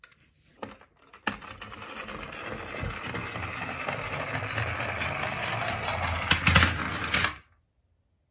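Plastic toy car carrier truck rolling down a wooden ramp, its wheels and plastic body rattling steadily and getting a little louder. A few sharper knocks come about six and a half seconds in, and the sound stops suddenly about a second later.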